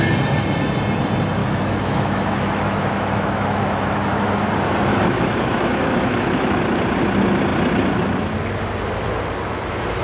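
Steady rumble of motor vehicle engines, a low hum that eases a little near the end.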